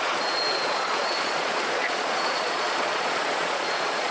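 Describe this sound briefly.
Shallow stream babbling steadily over a pebble bed. A wind chime rings faintly high in the background.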